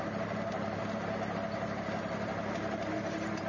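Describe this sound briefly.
Tractor engine running steadily under load, pulling a seed drill.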